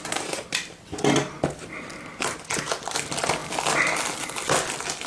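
Crinkling and clicking of a small Funko Mystery Mini cardboard box and its packaging being handled in the hands, with many sharp snaps throughout.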